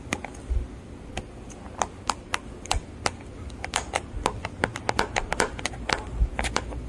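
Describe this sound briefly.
Long fingernails tapping and scratching on a hard, glossy black surface: irregular sharp clicks of the nail tips, with a few short scraping strokes between them.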